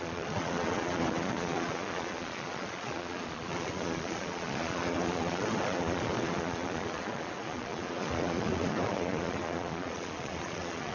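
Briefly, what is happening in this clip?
Small sea waves breaking and washing over a shallow rocky shore.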